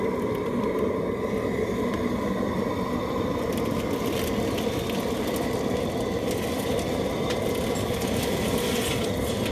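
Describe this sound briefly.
Steady roar of a propane burner firing under a crawfish boiler, heating the pot of seasoned water and crawfish back toward a rolling boil.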